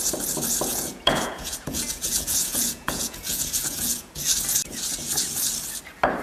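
Stone pestle grinding and pounding garlic, chillies and spices in a stone mortar: a continuous gritty scraping with many small knocks, and a louder knock of stone on stone twice, about a second in and near the end.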